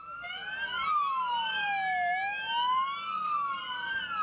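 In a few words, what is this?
siren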